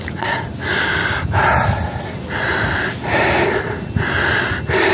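Heavy, rhythmic panting of a man out of breath from climbing a steep sand dune, with in- and out-breaths about one every second. A single sharp click comes about half a second in.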